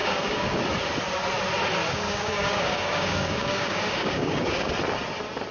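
Quadcopter drone's propellers whining steadily in flight, with wind rumbling on the microphone; the sound fades out near the end.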